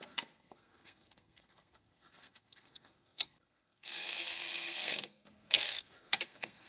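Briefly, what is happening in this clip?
Hand-tool work on the car's auxiliary water pump and its metal bracket.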